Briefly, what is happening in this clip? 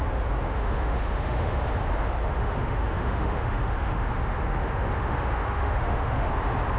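Steady wind and traffic noise heard from a moving bicycle: an unbroken low rumble with a rushing hiss above it.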